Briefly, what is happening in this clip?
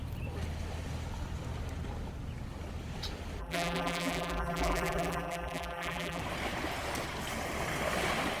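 Small lake waves washing onto a pebble shoreline, with wind rumbling on the microphone.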